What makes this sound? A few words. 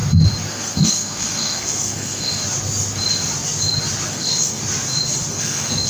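cricket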